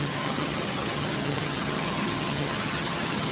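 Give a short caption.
Steady machinery noise of a running plastic film recycling and extrusion line, with electric motors and conveying equipment humming under a broad rushing noise.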